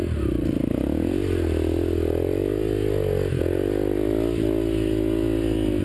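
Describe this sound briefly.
Yamaha TT-R125 dirt bike's small single-cylinder four-stroke engine revving up and down again and again, heard close up from the rider's helmet, as it rides a muddy trail.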